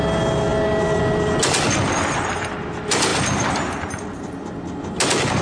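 Three loud bursts of gunfire, the first about one and a half seconds in and the others roughly a second and a half to two seconds apart, each trailing off before the next. Before the first burst there is the steady whine of the armoured vehicle carrying the camera.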